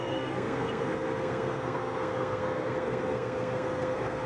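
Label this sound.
combine harvester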